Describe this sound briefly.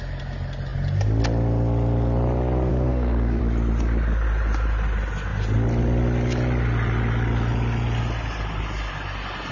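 Car engine and road noise heard inside the cabin.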